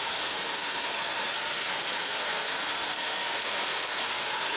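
Electric hoist running steadily as it raises a lighting truss, an even mechanical whir with a faint constant tone.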